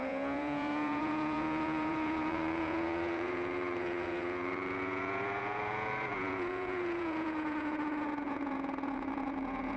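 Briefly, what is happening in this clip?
Kawasaki Ninja ZX-10R's inline-four engine running at high revs on track, heard from a camera on the bike, its pitch climbing and easing gently through long corners.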